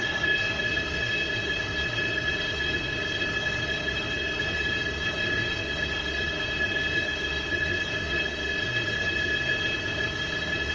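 A steady high-pitched whine, several pitches held together, over a low hum; nothing changes.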